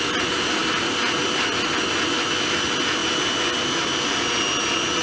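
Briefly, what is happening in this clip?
Electric countertop blender (mixer-grinder) running at a steady high speed, its motor whining as it churns a jar of banana milkshake.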